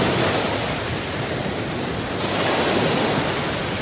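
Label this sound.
sea waves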